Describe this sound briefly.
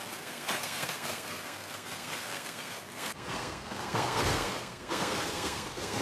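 Thin plastic carrier bags rustling and crinkling as hands lift and handle them.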